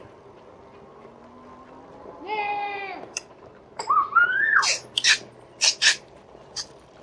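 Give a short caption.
A young child shouting and squealing in a high voice several times. Under the calls, a faint whine rises in pitch as the RadMini Step-Thru e-bike's hub motor pulls away.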